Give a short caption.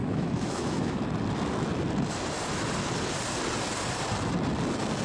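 Wind rushing over the microphone of a camera carried on a moving motorcycle, with road and engine noise underneath.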